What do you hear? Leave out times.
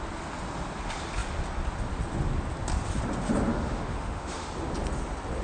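Steady low rumble of room and microphone noise in an indoor tennis hall, with a few faint ball strikes.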